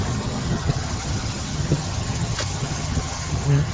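Low, steady vehicle rumble with a faint hiss, broken by a few light knocks.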